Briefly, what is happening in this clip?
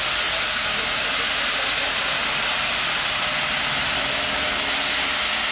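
Union Pacific Big Boy No. 4014 steam locomotive starting away with steam blowing from its cylinder cocks: a loud, steady hiss.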